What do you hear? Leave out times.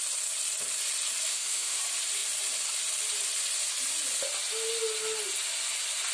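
Chopped cauliflower, green peas and onion frying in oil in a metal kadai: a steady sizzling hiss.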